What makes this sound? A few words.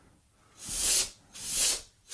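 air duster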